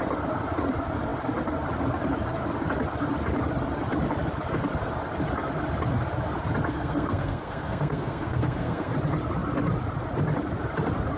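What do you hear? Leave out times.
15-inch-gauge steam railway carriage running along the line: a steady rumble with a scatter of clicks from the wheels on the track.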